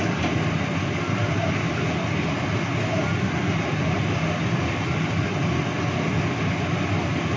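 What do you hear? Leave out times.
Steady rumbling of a lit gas stove burner under a wok of simmering soup.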